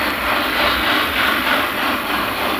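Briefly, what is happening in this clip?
Steam-hauled freight train working upgrade: a steady, dense roar of the laboring pusher locomotive and the rolling cars.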